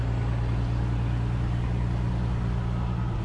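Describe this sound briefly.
Kenworth T800's straight-piped Caterpillar C15 diesel running down the road, heard from inside the cab over road noise.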